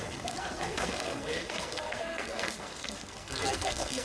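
A runner's footsteps on wet tarmac, light irregular taps a few times a second, under faint background voices.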